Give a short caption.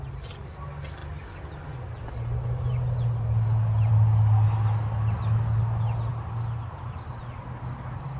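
Baby chicks peeping.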